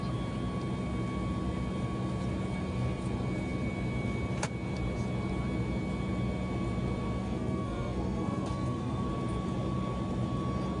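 Boeing 737 MAX's CFM LEAP-1B turbofan engines heard inside the cabin during the climb after takeoff: a steady roar with a deep rumble and a thin steady whine above it. A single sharp click sounds about four and a half seconds in.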